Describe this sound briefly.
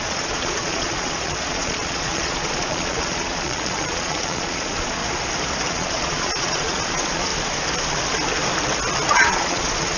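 Small mountain stream rushing and babbling over rocks, a steady hiss of water.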